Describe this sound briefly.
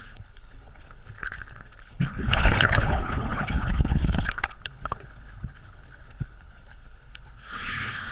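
Scuba breathing through a regulator underwater.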